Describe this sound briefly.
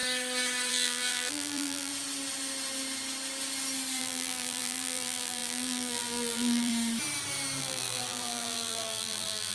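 Small electric power tool motor running at high speed.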